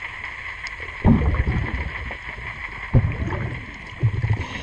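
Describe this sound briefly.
A diver breathing underwater through a regulator.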